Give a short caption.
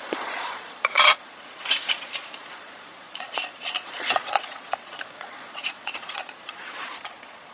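A run of small clicks, clinks and short scrapes from hands-on camp work. A homemade metal-can alcohol stove with a mesh top and its snuffer lid are handled, a small plastic trowel scrapes through soil and dry leaves, and a thin folding metal stand is set around the stove.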